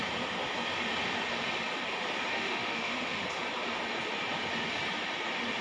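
Passenger train coaches passing at speed close by: a loud, steady rush of wheels running on the rails.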